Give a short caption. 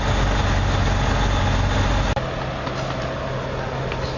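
Pierce fire engines' diesel engines idling.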